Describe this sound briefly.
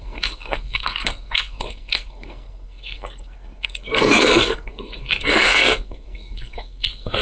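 Close-miked eating of marrow bones: a person chewing, with a constant run of small wet mouth clicks and several louder sudden bites spread through.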